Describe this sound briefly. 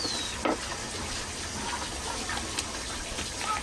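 Knife cutting up a whole roast chicken on a wooden cutting board.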